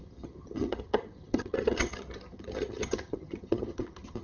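A jigsaw being fitted by hand into an aluminium quick-release mount: irregular clicks, knocks and scraping of plastic and metal parts being handled.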